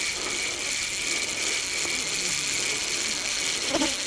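Spinning reel being cranked as a lure is retrieved, its gears giving a steady whir, with a soft knock near the end.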